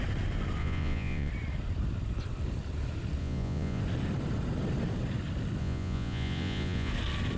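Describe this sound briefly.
Motorcycle engine running steadily under way, mixed with wind rushing over the rider's helmet-mounted microphone.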